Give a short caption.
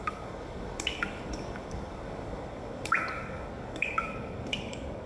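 Water drops plinking into a pool in a cave: about a dozen irregular drips, each a sharp click with a brief ringing tone.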